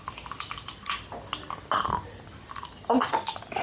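A person chewing a mouthful of hard sour gumballs: faint, irregular clicks and crunches from the mouth, with a short vocal sound about three seconds in.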